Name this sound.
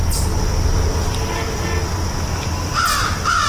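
crow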